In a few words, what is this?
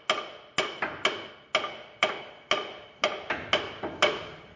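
hammer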